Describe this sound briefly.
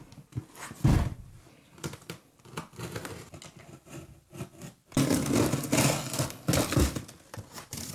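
A taped cardboard parcel being opened and unpacked.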